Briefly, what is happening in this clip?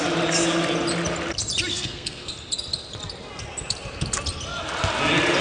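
Live court sound of a basketball game in a sports hall: a ball bouncing on the hardwood floor and scattered sharp knocks, over sustained voices from the stands.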